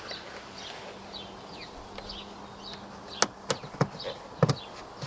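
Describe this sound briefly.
Hand handling noises as fingers press the dash cam power wire into the gap between the dashboard and the door frame.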